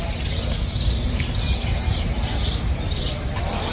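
Small birds chirping repeatedly over a steady low rumble of outdoor background noise.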